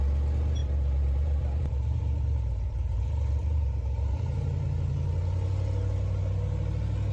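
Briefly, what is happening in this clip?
Mid-engine prerunner race truck's engine running with a low, steady note as it creeps along.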